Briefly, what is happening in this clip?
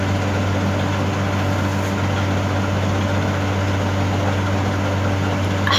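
Steady mechanical hum of a running appliance in a small room.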